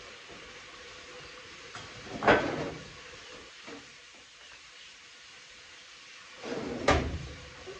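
A kitchen cabinet opened and shut: two knocks about four and a half seconds apart, the first about two and a half seconds in and the second near the end, each with a short sliding sound just before it.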